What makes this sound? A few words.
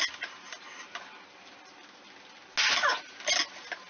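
rifle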